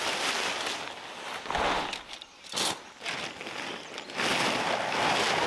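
Tent fabric rustling and crinkling as the tent is handled and pitched, in irregular swells of crackly noise.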